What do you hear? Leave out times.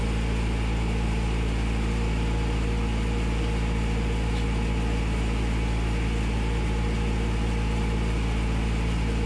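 Sawmill machinery running in a steady drone, the engine or motor holding an even pitch and level with no let-up or change.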